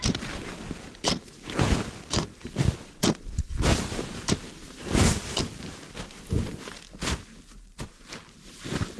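Hoe blade chopping into loose earth and dragging it, in irregular strokes roughly one or two a second.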